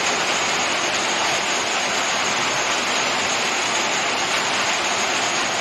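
Steady rushing of water that holds at an even level with no breaks.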